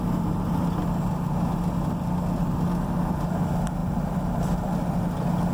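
Steady engine hum and tyre noise of a vehicle driving on a gravel road, heard from inside the cabin.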